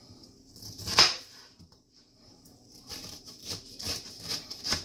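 Kitchen knife cutting through pineapple rind on a plastic cutting board. A sharp knock comes about a second in, then a quick run of slicing strokes, about four or five a second, near the end.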